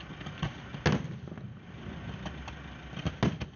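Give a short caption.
Aerial fireworks display.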